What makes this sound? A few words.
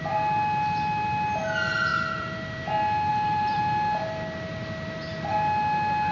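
level crossing alarm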